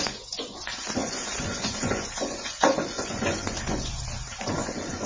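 Chopped garlic sizzling and bubbling in hot butter in a kadhai. The frying gets louder about a second in, then runs steadily with small crackles.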